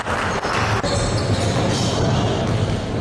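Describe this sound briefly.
Basketball game on a hardwood court: a ball dribbling and sneakers squeaking as players run the floor, with occasional voices.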